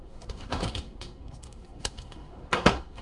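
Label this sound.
keyboard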